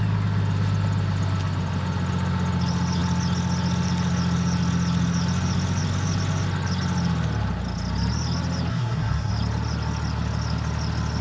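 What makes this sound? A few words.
car engine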